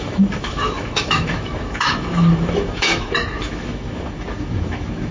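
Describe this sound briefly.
Scattered clinks and taps of spoons and forks against plates and bowls during a meal.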